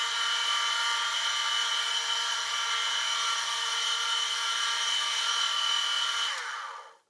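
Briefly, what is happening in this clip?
Electric motor of an oil friction-test rig turning a shaft against a metal sample loaded through a lever with 1 kg, giving a loud, steady high whine of oil-lubricated metal-on-metal rubbing over a low motor hum.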